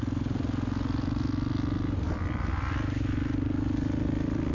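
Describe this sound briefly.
Yamaha sport quad with a swapped-in Kawasaki ER-6 parallel-twin engine running steadily.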